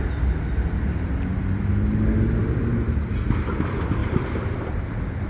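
Steady low rumble of city traffic, with an engine tone rising faintly about one and a half seconds in.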